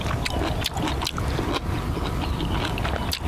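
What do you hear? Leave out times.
A man chewing a mouthful of grilled fish and rice close to a clip-on microphone.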